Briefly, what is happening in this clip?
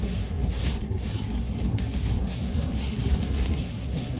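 Hurricane rain and wind pelting a moving car, heard from inside the cabin.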